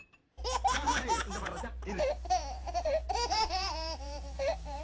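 Loud, high-pitched laughing and exclaiming voices from an old film clip, over a steady low hum in the film soundtrack.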